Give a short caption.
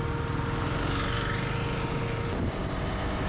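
Motorcycle engine running at road speed, with wind rushing over the microphone.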